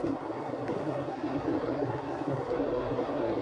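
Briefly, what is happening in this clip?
Car cabin noise.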